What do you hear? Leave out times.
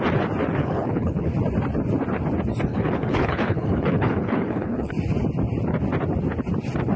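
Wind blowing across a phone's microphone: a steady rush of noise, heaviest in the low end.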